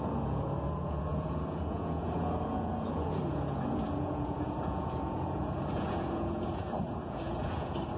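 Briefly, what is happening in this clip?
Ride inside a city transit bus with a Cummins Westport ISL G natural-gas engine and Allison B400R automatic transmission, heard while the bus is under way.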